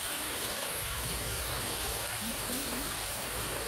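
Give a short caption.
Pork legs frying in bubbling oil and sauce in a wok.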